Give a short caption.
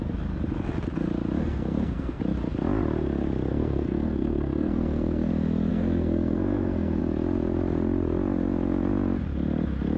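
Dirt bike engine recorded on board, revving up and down again and again as the throttle is worked, with rattling from the bike.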